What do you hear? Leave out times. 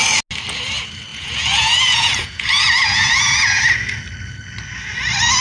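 Small brushed motor and gear drivetrain of an Axial SCX24 micro rock crawler whining as it climbs, the pitch wavering up and down with throttle and load.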